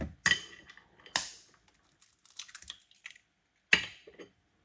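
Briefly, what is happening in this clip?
A string of separate short knocks and taps from kitchen work at a bowl.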